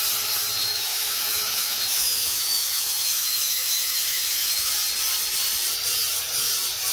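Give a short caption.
Electric angle grinder grinding leftover bracket metal off a steel rear axle housing tube. Its motor whine dips and recovers over and over as the disc is pressed into the steel.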